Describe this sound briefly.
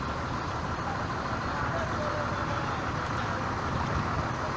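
Steady rush of heavy rain falling on flowing floodwater, with a low engine hum underneath.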